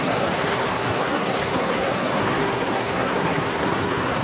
Mindo Forest Reserve, Équateur - Rio Mindo
the sounds of the river
Ecuador, 24 December 2014